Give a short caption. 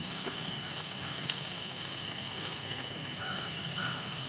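Crows cawing in four runs of quick repeated calls, spread across the stretch, over a steady high drone of insects.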